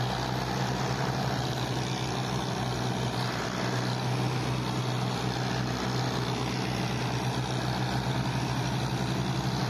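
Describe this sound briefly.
Massey Ferguson tractors' diesel engines running hard together, pulling a heavily loaded sugarcane trolley. A steady, deep engine drone that holds without a break.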